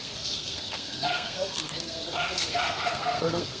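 A dog barking repeatedly in the background, several short calls in a row, with people talking; a voice comes in near the end.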